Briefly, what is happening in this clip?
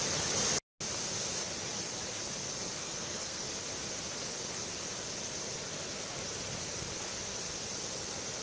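Floodwater of a swollen river rushing over a broad rocky waterfall, a steady, even sound of falling water.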